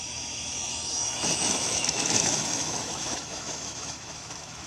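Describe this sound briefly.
Electric ducted fan of a Freewing MiG-21 RC jet whining as the model lands and rolls out.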